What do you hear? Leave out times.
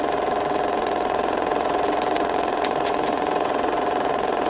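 A steady mechanical whirring hum with a constant tone and faint scattered clicks.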